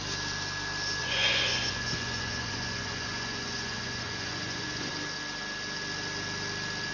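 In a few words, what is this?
hum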